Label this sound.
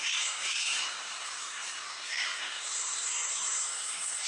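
outdoor ambience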